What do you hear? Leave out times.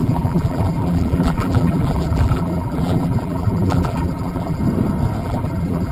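Steady rumble of a bicycle rolling over asphalt, carried through the handlebars into a handlebar-mounted GoPro Hero 2, mixed with wind noise on the camera's microphone.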